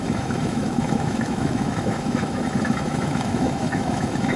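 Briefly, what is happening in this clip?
Glass canning jars, a canning funnel and a metal lid clinking a few times as jars of mandarin segments are filled and capped, over a steady low hum.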